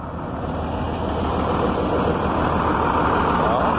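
An engine running steadily, growing gradually louder.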